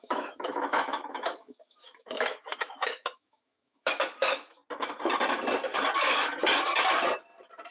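Bowls and dishes clattering and clinking as a bowl is taken down from a stack on a kitchen shelf, in several short bursts of knocks and scrapes, with the longest run of clatter near the end.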